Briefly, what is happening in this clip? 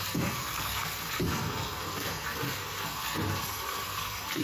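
Kitchen tap running into a sink while things are washed under it, with a few soft knocks of items against the basin.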